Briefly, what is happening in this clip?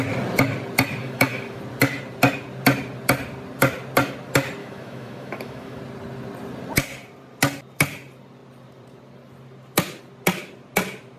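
A steel-headed hammer knocking on the top rail of a hardwood frame.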